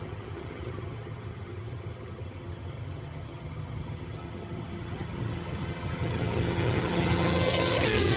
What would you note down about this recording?
WSB 1998 ... Supersports 600s ... FP3 ... one point stereo mic to minidisk ...